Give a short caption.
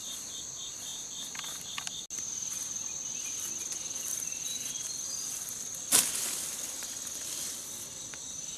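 Forest insects chirring steadily in a high whine.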